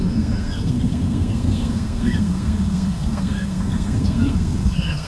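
Birds calling in short rising-and-falling chirps, with a rapid high trill near the start and again near the end, over a loud, uneven low rumble.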